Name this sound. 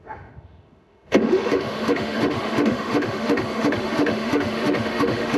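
starter motor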